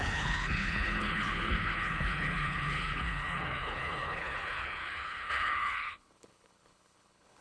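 A wavering, insect-like buzzing whine over a low rumble, from the anime's sound track; it cuts off suddenly about six seconds in.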